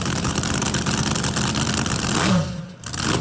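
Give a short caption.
Supercharged V8 of a flat-bottom drag boat idling with a loping, surging beat.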